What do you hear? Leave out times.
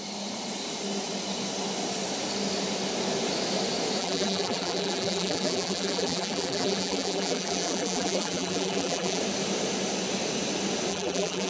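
E5 series Shinkansen train running past on its arrival at the platform.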